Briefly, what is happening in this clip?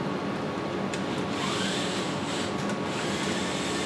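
Mounting bolts being threaded by hand into a laser arm's wall plate: a few short metal squeaks that slide in pitch and light clicks, over a steady hiss with a faint hum.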